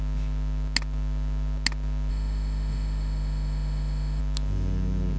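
Four sharp computer mouse clicks, spaced unevenly, over a steady electrical mains hum.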